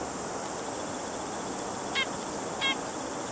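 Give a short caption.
Red-breasted nuthatch giving a few faint, short nasal calls.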